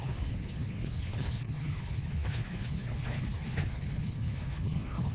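Outdoor rural ambience: a steady, high-pitched insect drone, over a low background rumble, with a few faint short calls scattered through it.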